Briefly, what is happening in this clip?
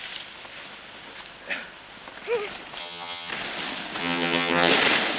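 Snowboard sliding over snow.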